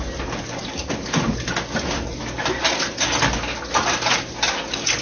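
Wooden spoon stirring a big stainless pot of thick soup full of beans, corn and ground beef: faint, irregular wet scrapes and squelches.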